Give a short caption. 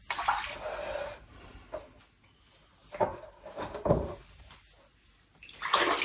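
Water splashing and sloshing in a basin as wet, plucked chickens are handled. It comes in irregular short bursts.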